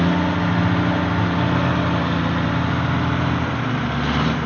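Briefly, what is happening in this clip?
Off-road 4x4's engine held at high revs as it climbs a steep muddy rut, straining under load.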